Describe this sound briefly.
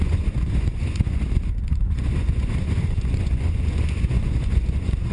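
Steady low rumble of wind and road noise from a moving vehicle, with no separate events standing out.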